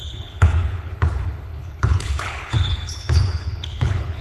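Basketball dribbled on a court, about six bounces at a steady pace with a deep thump on each. Short high sneaker squeaks come in between.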